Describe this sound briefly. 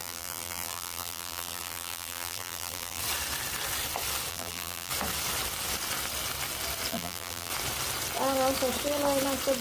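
Hot oil sizzling steadily as beef hamburger patties fry in a pan, with a pot of potato chips deep-frying beside it.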